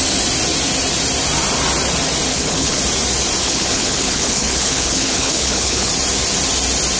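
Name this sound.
compressed air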